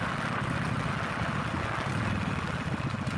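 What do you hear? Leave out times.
Harley-Davidson Sportster's V-twin engine running steadily while riding, heard from the bike itself with wind rushing over the microphone.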